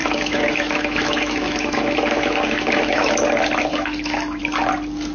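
Cold water poured in a thin stream into a small glass bowl, splashing and filling it, the pouring stopping about four and a half seconds in.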